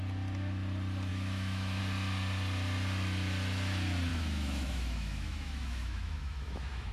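Off-road Jeep's engine held at steady raised revs as it creeps up a steep gravel trail, then dropping back to a low idle a little over halfway through.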